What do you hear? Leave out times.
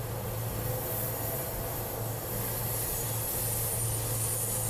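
SEPTA Regional Rail passenger car running on the line, heard from inside: a steady rumble of the car and its wheels on the rails.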